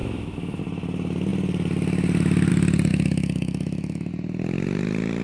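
Motorcycle engine running with a pulsing rhythm, swelling a little, then revving up with rising pitch near the end.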